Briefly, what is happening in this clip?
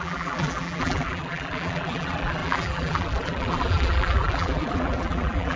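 Road traffic noise: vehicles passing on the road.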